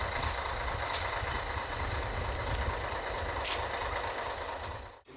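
Steady low rumble of a large vehicle engine running, with a few faint clicks over it. It cuts off abruptly near the end.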